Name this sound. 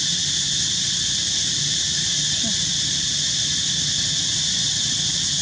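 insects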